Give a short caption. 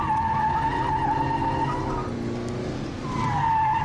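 Car engine running steadily under repeated tyre squeals, heard from inside the cabin.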